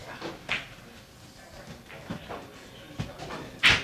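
A few separate sharp knocks and clacks, the loudest just before the end, with low voices in the room.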